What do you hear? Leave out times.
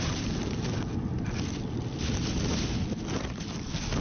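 Wind buffeting the microphone, with a plastic bag crinkling as a hand shifts the fish inside it.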